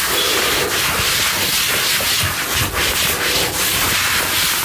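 A cloth wiping a kitchen countertop, rubbing back and forth in many quick, faint strokes.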